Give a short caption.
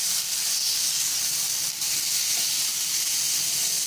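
Marinated lamb frying in hot oil in a small metal pan.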